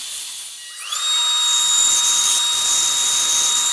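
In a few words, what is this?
bandsaw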